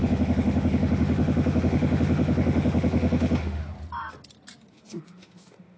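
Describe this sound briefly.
Stage-1 Buick 455 V8 with a Holley 850 double-pumper carburettor, running at a steady fast idle, heard from inside the car.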